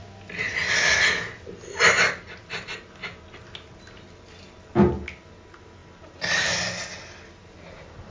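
A distressed teenage boy's ragged breathing: about four sharp, shaky breaths and gasps, one of them a low sob about four and a half seconds in.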